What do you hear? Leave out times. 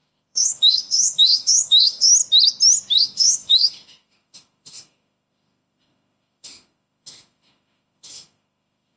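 Cinereous tit singing: three bouts of rapid, repeated high sweeping notes.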